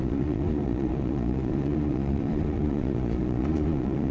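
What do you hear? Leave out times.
Steady cabin drone of an Airbus A320-232 on approach: the hum of its IAE V2500 turbofans and the rush of air past the fuselage, heard from a window seat inside the cabin, deep and even with no change in level.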